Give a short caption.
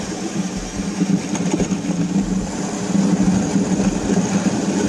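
Steel runners of a DN ice yacht rumbling and hissing over hard, smooth lake ice as the boat sails at speed, heard from on board. The sound is loud and steady, swelling and easing a little.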